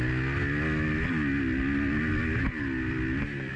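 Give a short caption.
Honda CRF250F four-stroke single-cylinder motocross bike heard from on board at race pace, its engine pitch climbing and falling over and over as the throttle is opened and shut through the corners and straights, over a steady wash of wind and track noise.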